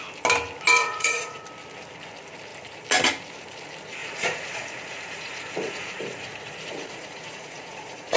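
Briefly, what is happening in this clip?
Steel spatula scraping and clinking against a metal kadai while stirring potatoes, prawns and tomatoes frying in oil, over a faint steady sizzle.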